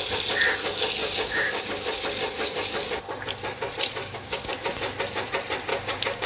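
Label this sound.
chicken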